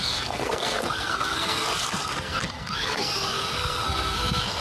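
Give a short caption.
A Funtech 1:18 RC truck's small electric motor whining as it drives, rising in pitch several times as it speeds up, with tyre noise over gravel and pavement.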